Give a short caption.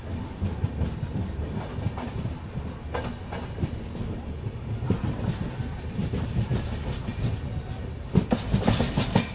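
Moving express train's wheels running on the rails, heard from an open coach doorway: a steady rumble with clickety-clack that gradually grows louder.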